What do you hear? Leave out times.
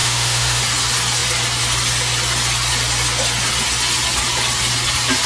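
Boneless chicken thigh pieces sizzling steadily in hot oil in a stainless steel pan as they brown, an even frying hiss over a steady low hum.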